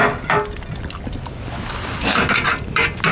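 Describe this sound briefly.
Metal spoon clinking and scraping against a stainless steel cup in scattered knocks.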